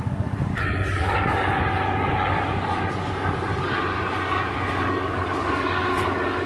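A steady engine drone, one even humming pitch with many overtones, that sets in about a second in and holds steady.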